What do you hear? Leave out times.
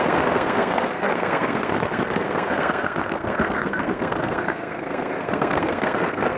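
Go-kart engine running hard at racing speed, heard from onboard with heavy crackling wind buffeting on the camera microphone.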